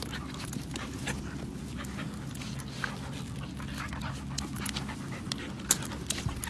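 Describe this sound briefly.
Dogs panting as they play.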